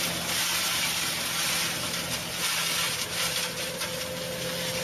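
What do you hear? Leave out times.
Tractor-driven fodder blower running steadily: a constant rushing hiss over a low machine hum, with irregular crackling from chopped grass passing through it.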